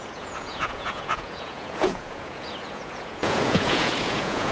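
A few short animal calls, then a sudden loud splashing noise starting about three and a half seconds in.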